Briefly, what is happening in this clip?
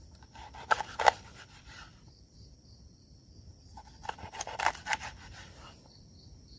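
Kitchen knife cutting through a whole scaled fish into round slices on a wooden cutting board: two bunches of sharp cutting and knocking strokes.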